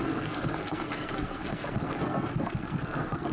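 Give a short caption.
Steady rush of wind and water on a small sailboat moving under sail, picked up by an action camera's microphone.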